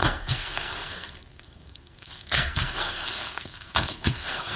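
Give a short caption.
Very wet dish towel wiped and pushed across a wooden table.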